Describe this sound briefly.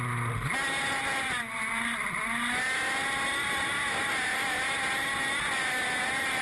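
Small two-stroke petrol engine of a radio-controlled F1 outboard racing boat running flat out, heard close up from on board with the hiss of spray.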